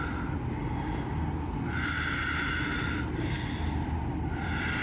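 A labouring woman breathing slowly and deeply through a contraction: long, audible breaths through the mouth about every two and a half seconds, with a short, sharp intake of breath just before the last one.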